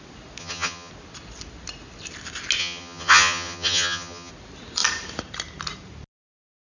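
Clear slime squished and pulled up from a glass dish by hand, making irregular sticky crackles and pops, with two louder pops near the middle. The sound cuts off suddenly near the end.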